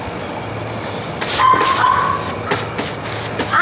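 A crow cawing near the end, with harsh falling calls over faint outdoor background. A shorter held animal call comes about halfway through.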